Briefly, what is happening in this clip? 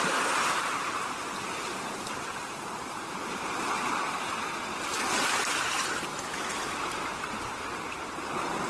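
Sea waves washing onto a shore.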